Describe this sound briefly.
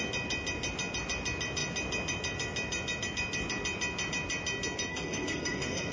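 Vintage mechanical railroad-crossing bell ringing fast and steadily over the low rumble of freight cars rolling slowly through the crossing.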